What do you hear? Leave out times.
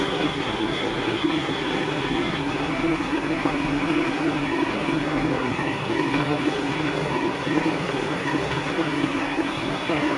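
Bobcat 418 mini excavator's diesel engine running steadily at idle.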